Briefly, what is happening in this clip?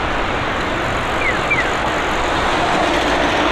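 City street traffic: a steady rush of passing cars.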